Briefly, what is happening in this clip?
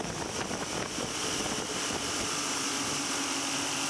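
1985 Johnson 70 hp two-stroke outboard running under way, with water rushing and spraying out of the tunnel hull around the lower unit.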